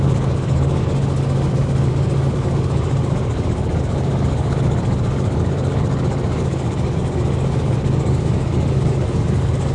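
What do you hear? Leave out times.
Helicopter in cruising flight heard from inside the cabin: a loud, steady drone of engine and rotor, a strong low hum over an even rushing noise.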